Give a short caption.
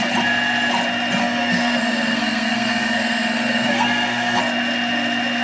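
CNC 7x12 mini lathe cutting a 10-24 thread: the spindle runs steadily under a constant high whine, while the stepper-driven carriage makes repeated threading passes.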